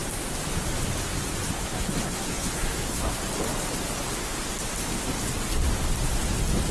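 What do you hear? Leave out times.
Recorded rainstorm.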